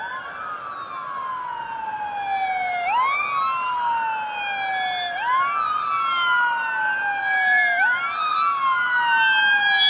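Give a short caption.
Sirens of a police escort.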